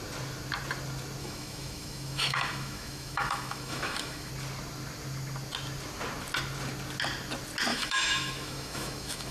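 A thin metal bar prying a bearing cap off a Chamberlain 9G front gearbox housing: a dozen or so scattered metal taps and clicks as the bar levers and slips against the cap, the loudest near the end with a brief ring, as the cap comes free.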